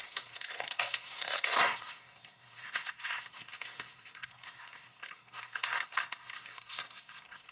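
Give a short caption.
Clear rigid plastic clamshell blister pack being pried open and handled.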